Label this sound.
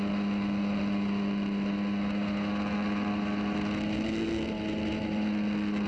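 boat motor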